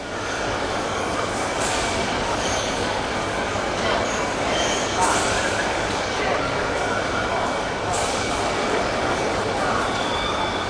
catania airport - gate, checkin
catania airport, gates, ambiance
Catania CT, Italy, 27 October, ~16:00